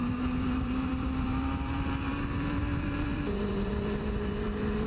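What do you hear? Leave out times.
2002 Suzuki GSX-R 600's inline-four engine pulling the bike along.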